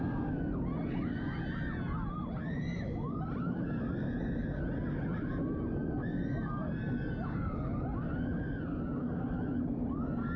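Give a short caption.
Riders screaming and yelling over the steady roar of a B&M inverted roller coaster train running on its track, with rushing wind on the microphone.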